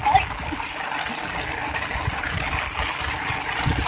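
Steady watery hiss of rain falling on a flooded rice paddy and water running through it.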